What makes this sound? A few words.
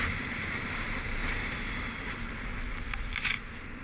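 wind noise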